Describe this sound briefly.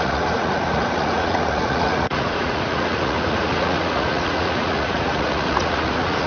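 Shallow river water rushing steadily over rocks and small rapids, an even, unbroken rushing.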